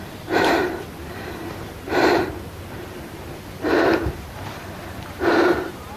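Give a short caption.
A hiker breathing hard while climbing a steep trail.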